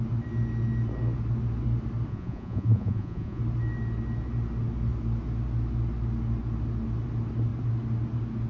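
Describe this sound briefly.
Otis hydraulic elevator car travelling down, with a steady low hum throughout.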